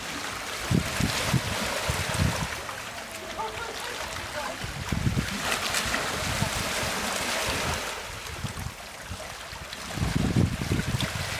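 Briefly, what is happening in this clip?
Sea water washing in the shallows of a rocky shore, rising and falling in swells, with wind buffeting the microphone in gusts.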